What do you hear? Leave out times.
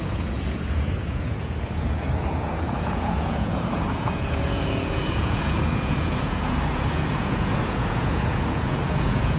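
Road traffic: cars and motor scooters going by, a steady noise of engines and tyres.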